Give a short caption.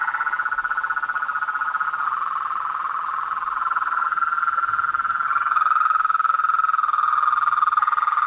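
A dense chorus of frogs and toads calling, many overlapping trilling calls merging into a steady, high-pitched drone, with short separate chirps from other frogs standing out several times.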